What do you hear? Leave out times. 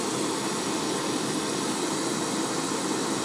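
Belt grinder running steadily with a steel rod, spun in a cordless drill, grinding against the sanding belt to form a point.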